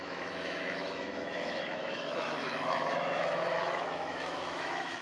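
Single-engine high-wing light aircraft's propeller engine running steadily as the plane climbs past overhead, growing louder toward its closest point and then cutting off suddenly near the end.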